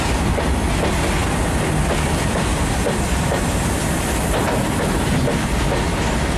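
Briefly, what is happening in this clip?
Open box wagons of a long freight train rolling past close by, their steel wheels running on the rails with a steady rumble and a continual clatter of clicks over the rail joints.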